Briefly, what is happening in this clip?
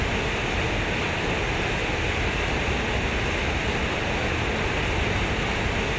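Concrete sculpture fountain: heavy streams of water pouring from its spouts and splashing into the pool below, a steady, unbroken rush.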